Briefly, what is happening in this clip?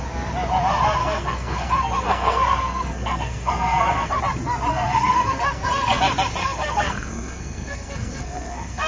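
A flock of domestic geese honking at feeding time.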